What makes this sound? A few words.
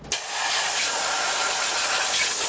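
air blow gun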